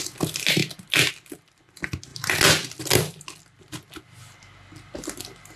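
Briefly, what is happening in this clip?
A parcel being torn open by hand: its plastic wrapping and tape ripping and crinkling in short, irregular rips.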